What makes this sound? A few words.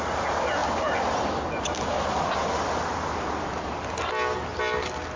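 train horn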